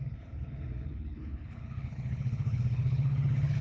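A motor vehicle engine running, a low rumble that grows louder over the second half.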